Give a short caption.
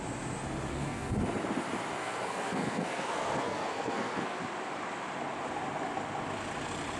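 Outdoor city ambience: a steady rush of road traffic that grows gradually louder.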